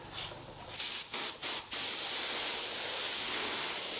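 Compressed-air gravity-feed spray gun with a 1.5 mm nozzle spraying water-based urethane paint onto a test piece. About a second in come three short trigger bursts of hiss, then a steady spray hiss of about two seconds. The paint is spraying normally through the gun.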